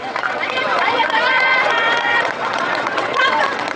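Voices calling out, some held as long shouts, over crowd chatter and scattered hand-clapping.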